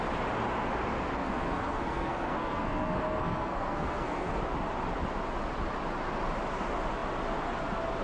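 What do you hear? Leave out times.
Steady city street traffic: cars passing on a wet road, with passers-by talking.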